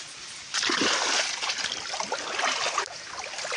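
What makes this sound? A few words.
flowing water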